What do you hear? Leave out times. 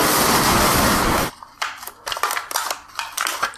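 Aluminium foil takeaway container being opened by hand.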